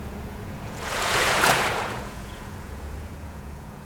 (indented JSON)
{
  "title": "Jumeira 3 - Dubai - United Arab Emirates - DXB Jumeira Beach 6AM",
  "date": "2011-10-23 06:35:00",
  "description": "Recorded with my H4n, a boat passed by and provided some nice ways which you can hear moving from left to right.",
  "latitude": "25.19",
  "longitude": "55.23",
  "altitude": "13",
  "timezone": "Asia/Dubai"
}